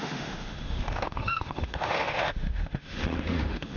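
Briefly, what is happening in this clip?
A heavy-lift helicopter hovering close overhead, with the steady, fast beat of its rotors.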